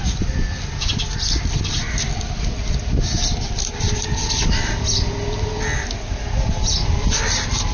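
Outdoor fish-stall ambience with a steady low rumble, faint voices and bird calls, and a large knife being pushed down through a thick seer fish (surmai) steak, with a couple of short knocks about three and four seconds in.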